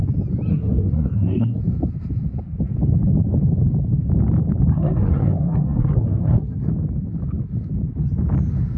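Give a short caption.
Wind buffeting the microphone: a loud, uneven low rumble.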